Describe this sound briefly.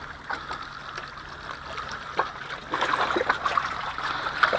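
Small waves lapping and trickling among shoreline rocks.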